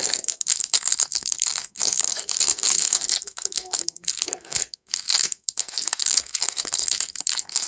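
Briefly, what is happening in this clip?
Clear plastic trading-card pack wrapper crinkling and crackling as it is handled, with cards flicked and slid through the fingers, as irregular rustling and clicks.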